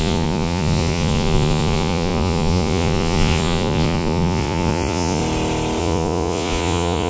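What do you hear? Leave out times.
Motorized pesticide sprayer running steadily, its pump drone under the hiss of spray from a hand-held wand nozzle. The hiss swells and eases a little as the spraying is directed over the garlic plants and soil.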